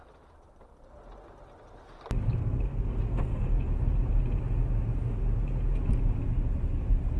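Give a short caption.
Steady low rumble of a car driving, recorded by a dashcam inside the car.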